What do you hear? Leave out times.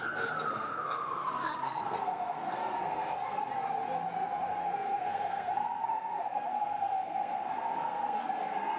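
Emergency vehicle siren wailing.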